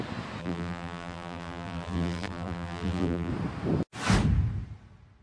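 Outdoor street ambience with wind buffeting the microphone. About three and a half seconds in, after a brief cut, a whoosh swells and then fades away to silence.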